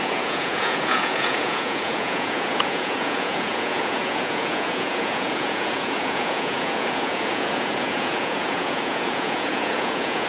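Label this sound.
insects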